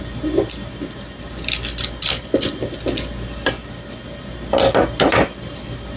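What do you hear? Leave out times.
Plastic packaging rustling and crinkling as a laptop charger is unwrapped and handled, with scattered light clicks and knocks on a wooden tabletop.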